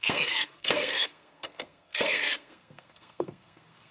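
Hand saw cutting through timber: a quick run of rasping strokes about half a second apart, two light clicks, then one more stroke about two seconds in, followed by a few faint knocks.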